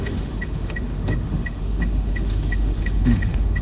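A car's turn-signal indicator ticking evenly, about three short ticks a second, over the steady low rumble of the car heard from inside the cabin.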